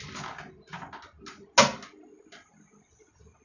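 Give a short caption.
Plastic toilet seat and lid being handled on a ceramic toilet: scattered rubbing and small clicks as the lid is lifted.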